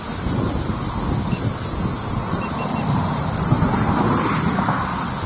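Wind blowing across the microphone: a steady rumbling rush that swells and eases a little.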